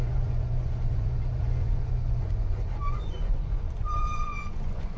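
Truck engine running with a steady low rumble. A brief high-pitched tone sounds about three seconds in, then a slightly longer one about a second later.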